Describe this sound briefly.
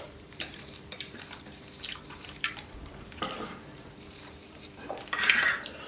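Metal fork and chopsticks clinking and scraping on a ceramic plate as creamy carbonara fettuccine is twirled up, in scattered sharp clicks, with wet slurping and chewing of the sauce-coated noodles between them.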